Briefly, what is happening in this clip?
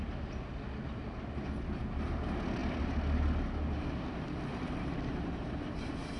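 Diesel yard switcher working with a slug, its engine running steadily under load as it moves freight cars, with wheels squealing on the curved yard track.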